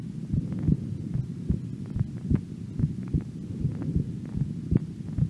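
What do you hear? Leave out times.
An 18-year-old woman's resting heartbeat, heard close up: a steady run of short low thumps over a constant low rumble.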